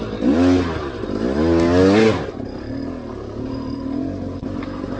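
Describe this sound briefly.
Enduro motorcycle engine blipped in repeated short revs that rise and fall in pitch, running lower between them, as the bike picks its way over rocks and through water in a creek bed.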